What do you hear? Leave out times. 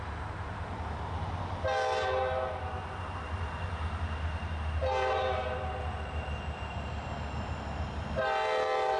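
Air horn of a GE Dash 9-40C diesel locomotive blowing four blasts for a grade crossing, the first and last held longer than the two between. A steady low rumble from the approaching train runs underneath.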